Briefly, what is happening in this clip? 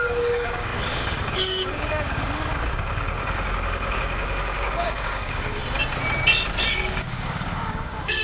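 Street traffic: vehicle engines running with a steady low rumble, amid the voices of a roadside crowd.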